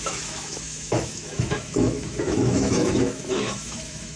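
Cut jackfruit seed pieces being stirred and scooped by hand in a plastic tub, knocking and rattling against each other and the container. A few sharp knocks come about one and two seconds in, then a second or so of dense rattling.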